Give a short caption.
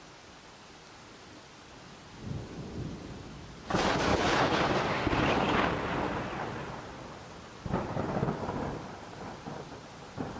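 Thunderstorm.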